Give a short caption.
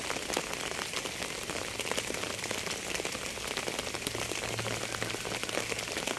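Steady rain, a constant hiss dense with the ticks of individual drops.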